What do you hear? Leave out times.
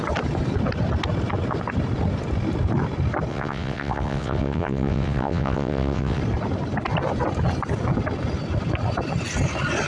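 Wind buffeting the microphone of a Yamaha scooter rider at about 40 km/h, over the steady hum of the scooter's engine and tyres on the road.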